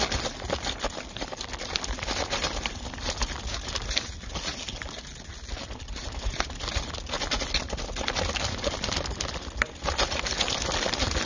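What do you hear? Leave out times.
Mountain bike rolling fast down a dirt forest trail: knobby tyres crackling over dry fallen leaves, with a constant run of small clicks and rattles.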